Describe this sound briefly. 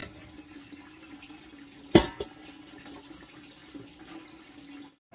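Cleaver chopping raw poultry on a thick wooden chopping block.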